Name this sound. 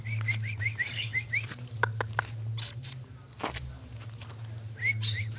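chirping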